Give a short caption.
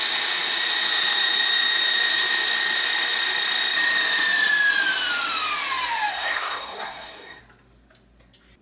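KitchenAid stand mixer motor running steadily with its wire whisk whipping egg whites.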